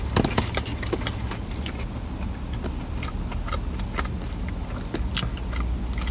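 People chewing a sandwich with their mouths: soft, scattered wet clicks and smacks, a few a second, over a low steady hum.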